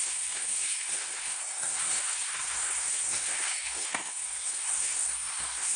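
Mutton liver pieces frying in hot oil in a kadhai: a loud, steady sizzling hiss with a few sharp pops of spattering oil.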